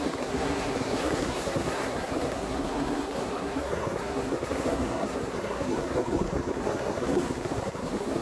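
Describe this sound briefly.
Small sea waves washing up over wet sand and breaking around rocks.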